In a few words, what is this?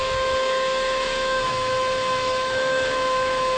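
power drill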